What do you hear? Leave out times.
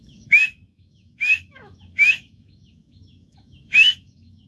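Teetar (grey francolin) calling: a few scattered sharp notes.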